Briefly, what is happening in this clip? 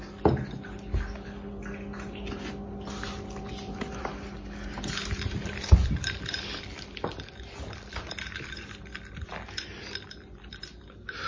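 Ice clinking in a glass of fizzy drink, with a few sharp knocks.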